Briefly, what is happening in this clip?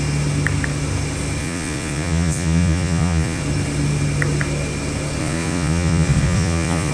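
Steady hum of a projector's cooling fan, with faint scattered clicks of remote-control buttons being pressed.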